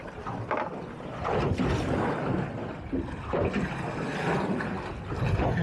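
Choppy sea slapping and sloshing against the hull of a small boat rocking at anchor, in irregular surges every second or two, with wind buffeting the microphone.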